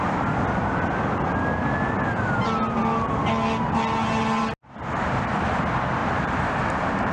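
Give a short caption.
Steady roar of airliner jet engines on takeoff, mixed with traffic rumble.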